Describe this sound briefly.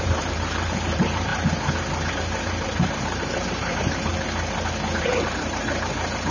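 An engine idling steadily, with a few sharp knocks and clunks from a car-carrier truck's tilted deck as a sports car moves up onto it.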